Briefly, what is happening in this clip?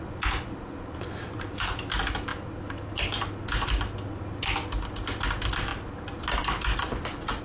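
Typing on a computer keyboard in short, irregular bursts of keystrokes with pauses between.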